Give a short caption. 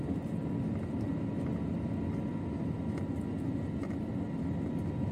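Airbus A320's jet engines and cabin rumble heard from inside the passenger cabin.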